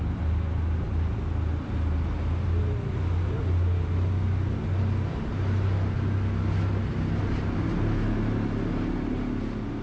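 Twin outboard motors driving a fishing boat at speed: a steady low engine drone under the rush of the wake, easing off near the end.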